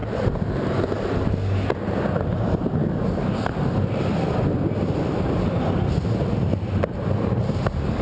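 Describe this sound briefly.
Skateboard wheels rolling continuously through a skatepark bowl, making a steady, loud rolling noise.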